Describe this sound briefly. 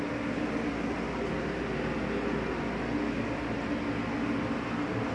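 Steady mechanical hum with a continuous rush of air in a ship's galley, from the ship's machinery and the galley ventilation.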